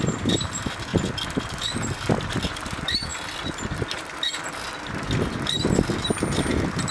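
A bicycle rolling along a paved lane, its frame and fittings rattling with irregular knocks over a steady rush of tyre and road noise. A few brief high squeaks come through now and then.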